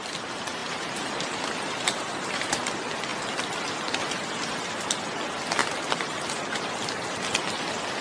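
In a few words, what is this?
rain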